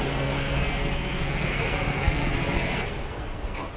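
A machine engine running steadily, a low hum with a hissing whine above it, which drops away about three seconds in.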